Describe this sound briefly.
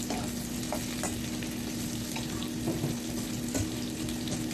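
Egg-battered canned meat loaf slices and bell pepper rings sizzling in oil in a frying pan.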